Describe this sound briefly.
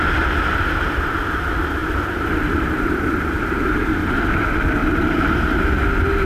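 Steady wind rushing and buffeting over an action camera on a paraglider in flight, with a deep rumble and an even hiss that hold throughout.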